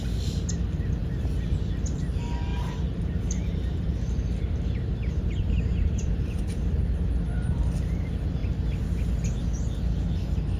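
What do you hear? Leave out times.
Steady low rumbling background noise with faint, scattered bird chirps over it.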